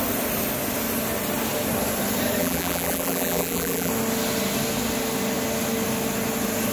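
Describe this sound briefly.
CNC waterjet cutter's high-pressure jet cutting glass under water in the machine's catch tank: a loud, steady hiss of spray.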